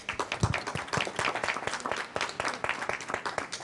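A small audience applauding: many scattered hand claps that stop just before the end.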